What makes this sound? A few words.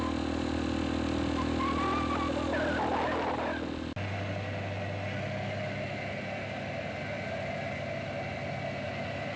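engine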